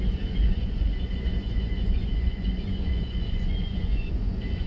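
Airbus A320 airliner rolling on the ground, heard inside the cabin: a steady low rumble with the jet engines' steady high whine over it.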